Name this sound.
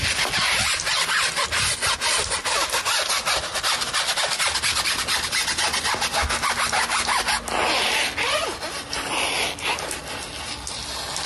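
scrub brush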